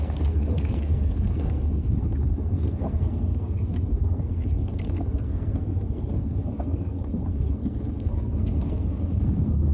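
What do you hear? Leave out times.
A small boat's motor runs slowly and steadily, with water sloshing alongside.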